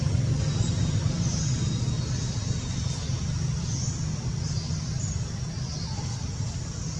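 Steady low rumble of outdoor background noise, with a few faint, short high chirps over it.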